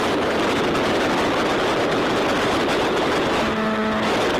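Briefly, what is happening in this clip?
Loud, steady engine and propeller noise of a Bellanca light aircraft in flight, heard from inside the cabin.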